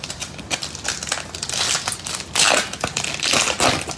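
Foil Topps Fire trading-card pack wrapper being torn open and crinkled: a run of crackling rips and rustles, stronger in the second half.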